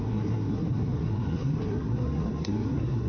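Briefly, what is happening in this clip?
Steady jet cabin noise inside a Boeing 737 MAX 8 on approach: a loud low rumble from its CFM LEAP-1B engines and the airflow.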